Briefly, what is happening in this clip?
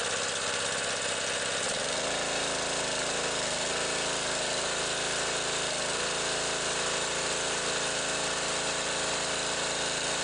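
Subaru EA190V single-cylinder engine on a pressure washer pull-started on choke.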